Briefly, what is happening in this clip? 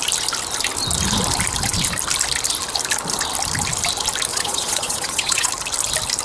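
Garden-pond waterfall: water trickling off a mossy stone ledge and splashing into the pond in a steady fine patter.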